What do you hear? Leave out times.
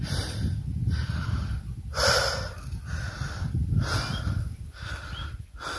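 A person's heavy, quick breathing close to the phone microphone, out of breath after a steep climb.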